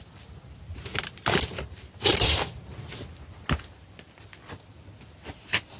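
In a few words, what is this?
twigs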